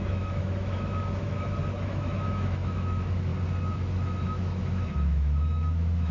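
Reversing alarm on heavy diesel equipment beeping about twice a second over the machine's engine running. A little over five seconds in, the engine note drops lower and gets louder.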